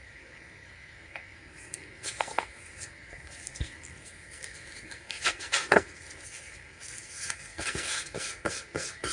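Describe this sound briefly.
Sheets of wet-and-dry sandpaper being flexed and leafed through by hand: stiff paper crackling and rustling in many quick strokes.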